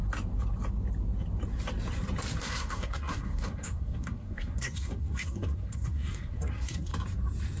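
Close-up chewing and biting of a fried chicken biscuit: irregular small crunchy clicks and wet mouth sounds as the crispy breading and bread are chewed, over a low steady hum.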